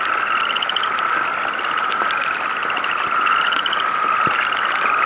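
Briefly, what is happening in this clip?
Frogs croaking in a steady chorus.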